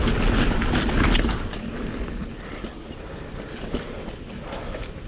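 Mountain bike ridden along a dirt trail: tyre noise and rattling clicks from the bike under a low rumble of wind on the microphone, loudest for the first second or two, then easing off.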